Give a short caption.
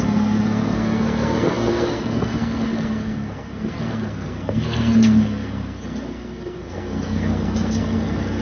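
Race car engine heard from inside the cockpit while lapping.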